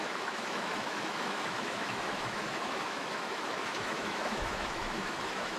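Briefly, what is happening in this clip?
Partly iced-over mountain creek flowing steadily, a constant rush of water.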